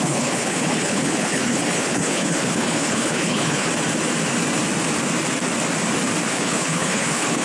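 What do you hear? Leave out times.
A tall waterfall in spate after heavy rain, a muddy torrent plunging down a cliff, giving a steady, unbroken rush of falling water.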